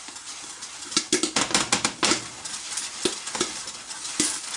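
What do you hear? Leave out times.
Popcorn popping in a covered stainless saucepan with a glass lid: irregular sharp pops, mixed with clatter and scraping of the pan and lid as it is shaken on the stovetop.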